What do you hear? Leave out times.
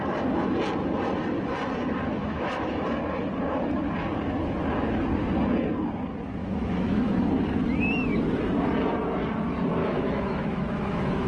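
Military fighter jet flying overhead, its jet engine noise loud and steady with a slow phasing sweep.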